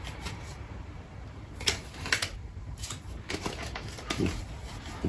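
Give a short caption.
Tarot cards being shuffled and handled: a run of light, irregular clicks and flicks over a low steady hum.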